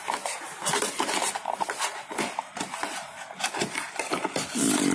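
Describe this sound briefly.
Scattered clicks and rustles of a Fitbit Blaze's box packaging being handled: the watch lifted out of its cardboard insert, its clear plastic wrap crinkling.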